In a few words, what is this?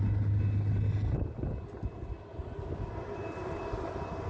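track maintenance machine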